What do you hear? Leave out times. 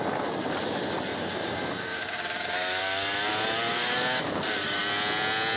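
Motorcycle engine under way.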